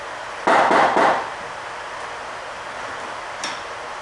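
Three quick, sharp knocks about a quarter of a second apart, followed near the end by a single faint click, over a steady low hiss.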